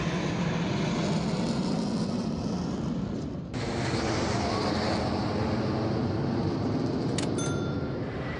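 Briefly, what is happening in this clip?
Jet noise from a formation of T-50B trainer jets, each with a single turbofan engine, flying past, with whining tones that glide in pitch as they pass.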